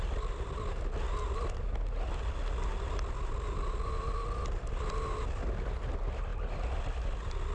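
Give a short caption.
Electric motor of a WLtoys 4x4 RC car whining, rising and falling in pitch again and again as it speeds up and slows, over a heavy low rumble.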